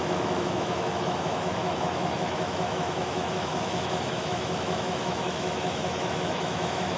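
Steady drone of vehicle engines and traffic, with a faint hum running through it and no breaks.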